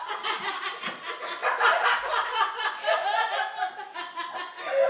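A woman and three girls laughing together, several voices overlapping in continuous, choppy bursts of giggles and chuckles.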